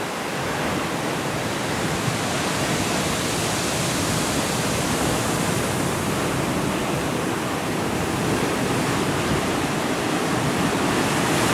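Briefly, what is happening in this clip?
Ocean surf breaking on a rocky shore: a continuous rushing wash of waves that grows slowly louder.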